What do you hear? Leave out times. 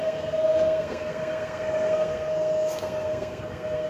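Electric multiple unit running past and moving away, a steady high whine over a low rumble of the train.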